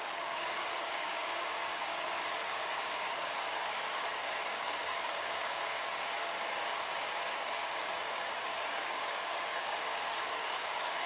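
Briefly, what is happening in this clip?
Film projector running steadily, a constant mechanical whir that stays even throughout.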